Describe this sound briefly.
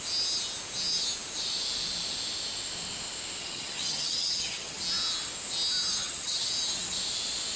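Robust cicadas (minmin-zemi, Hyalessa maculaticollis) singing.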